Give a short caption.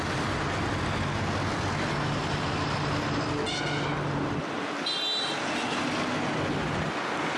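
Diesel tractor engines running at low speed.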